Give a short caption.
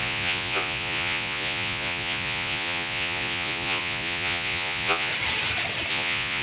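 Steady hiss of light rain falling on wet ground, with a few faint clicks.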